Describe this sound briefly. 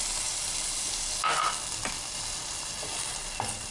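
Orange slices sizzling steadily in an aluminium frying pan over low heat, just wetted with orange blossom water as they cook down toward a syrup.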